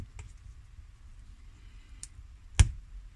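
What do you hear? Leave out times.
A few faint clicks of small plastic toy parts being handled and folded.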